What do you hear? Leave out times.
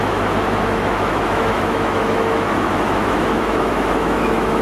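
Class 43 HST power car's diesel engine running as the train pulls into the platform, with a steady held tone over the rumble.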